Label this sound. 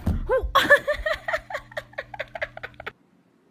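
laughter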